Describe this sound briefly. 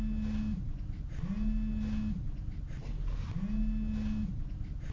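Mobile phone vibrating on a wooden table for an incoming call.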